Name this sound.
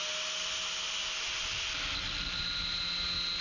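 angle grinder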